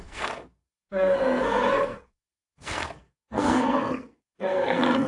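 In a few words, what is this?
big cat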